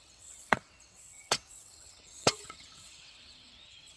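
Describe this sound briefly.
Hatchet chopping and splitting firewood and kindling on a wooden stump chopping block.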